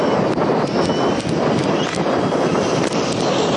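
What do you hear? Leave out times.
Traxxas E-Maxx electric RC monster trucks driving on sand: a high electric motor whine that shifts in pitch with the throttle, over steady drivetrain and tyre noise with scattered small clicks.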